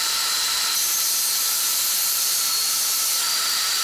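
DeWalt 60V circular saw with a Diablo Steel Demon cermet metal-cutting blade at full speed, cutting through 1/16-inch square steel tubing: a loud, steady whine with a hissing edge.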